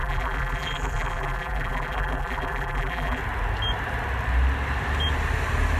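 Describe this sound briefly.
Short single beeps from a Cat C Series excavator monitor panel's keypad as its buttons are pressed, about a dozen at irregular intervals, over a steady low rumble.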